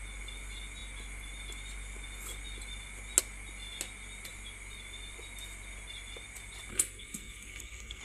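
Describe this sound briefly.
Steady chirring of crickets in the background, broken by a few sharp clicks and knocks.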